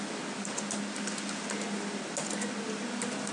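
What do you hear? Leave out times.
Computer keyboard typing.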